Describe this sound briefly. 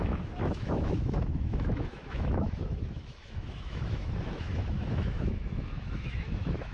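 Wind buffeting the microphone in gusts, over the wash of small surf breaking on the beach.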